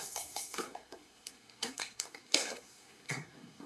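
Metal spoon stirring instant coffee in a ceramic mug, clinking quickly against the sides, then a few separate, louder clinks and knocks, the loudest a little past halfway.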